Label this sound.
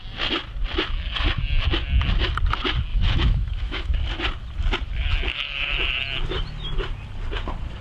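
sheep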